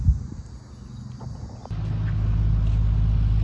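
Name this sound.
wind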